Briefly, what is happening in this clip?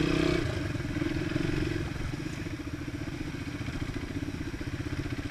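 Enduro motorcycle engine running while riding.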